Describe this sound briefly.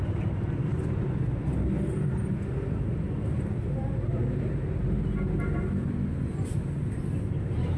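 Busy shop and street ambience: a steady low traffic rumble with background voices and a few short pitched toots, like vehicle horns.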